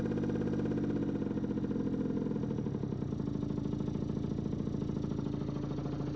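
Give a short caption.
Small 50cc two-stroke motorcycle engine running steadily at a fast idle, with the idle speed deliberately set high during carburettor adjustment.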